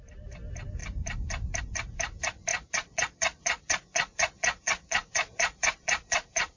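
Ticking-clock effect opening a dance remix: quick, even ticks, about five a second, that fade in from faint and grow steadily louder.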